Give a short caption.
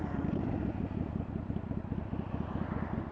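Cruiser motorcycle engine running with a low, even putter as the bike slows down, with wind noise on the helmet microphone.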